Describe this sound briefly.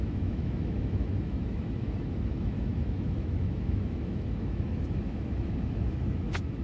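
Steady, deep noise inside an airliner cabin on approach, made by the jet engines and the air rushing past, heard from a window seat beside the engine.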